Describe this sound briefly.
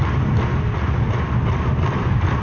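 A large ensemble of barrel drums on stands, struck with sticks in a fast, steady, driving beat.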